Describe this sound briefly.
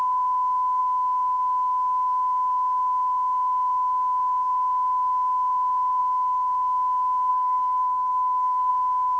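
A steady 1 kHz sine-wave test tone: a reference tone on the tape, held loud and unbroken at one pitch.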